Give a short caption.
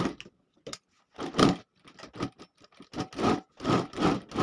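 Industrial sewing machine stitching a zipper onto a jacket, run in stop-start bursts.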